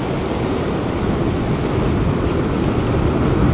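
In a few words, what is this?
ocean waves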